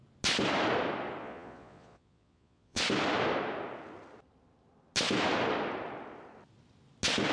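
Four rifle shots from a Sabatti Tactical EVO in 6.5 Creedmoor fitted with a muzzle brake, a little over two seconds apart. Each is a sharp crack followed by a long echoing tail that fades away.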